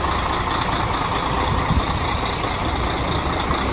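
Mercedes-Benz Axor truck's diesel engine idling steadily.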